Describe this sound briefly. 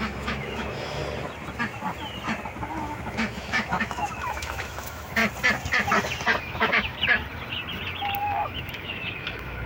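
Chickens and ducks calling faintly as they settle onto their roosts for the night.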